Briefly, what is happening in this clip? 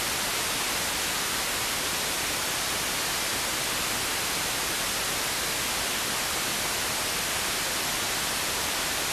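Loud, steady static hiss from a VCR playing back a blank VHS tape, with no tone or rhythm in it.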